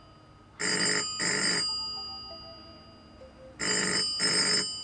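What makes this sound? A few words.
telephone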